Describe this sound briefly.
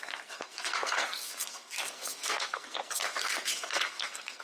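Regular origami paper being folded and creased by hand.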